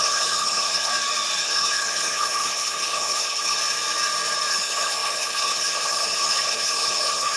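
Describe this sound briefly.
Bauer high-pressure air compressor running steadily, a loud even machine sound with several steady whining tones and a hiss. The fill pressure is climbing past about 4,000 psi.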